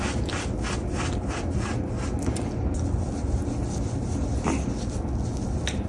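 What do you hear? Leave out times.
Soft bristle brush scrubbing a wet chihuahua's fur in quick, regular scratchy strokes.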